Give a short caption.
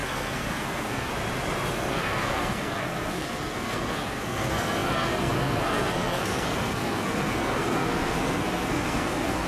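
Jet airliners on final approach, heard from the ground. First a steady broad jet roar with a faint high engine whine from an MD-80-series jet with rear-mounted engines.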